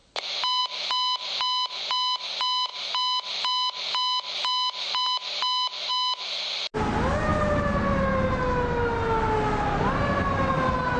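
A pulsing alarm tone, about two beeps a second, cuts off sharply about seven seconds in. A fire engine's siren then takes over, wailing in cycles that rise quickly and fall slowly, over engine and road noise as the truck approaches.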